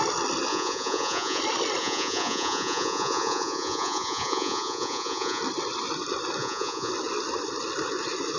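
Tubewell water gushing from the outlet pipe into a concrete tank, a steady rushing noise.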